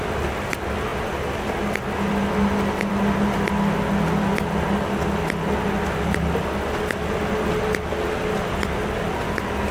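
Camera shutter-speed and ISO dial wheel clicking through its detent steps, about a dozen single clicks roughly one a second, the loudest near the end, over a steady low hum.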